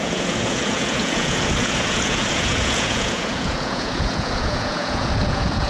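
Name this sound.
stream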